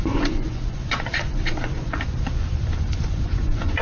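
Scattered light clicks and taps of a plastic model car and its small parts being handled, over a steady low hum.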